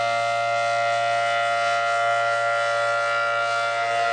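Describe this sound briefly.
ACA Allertor 125 rotating outdoor warning siren with a 10/12-port rotor sounding its Alert signal at full speed: a loud, steady two-tone chord holding one pitch, swelling and dipping slightly in volume as the horn turns.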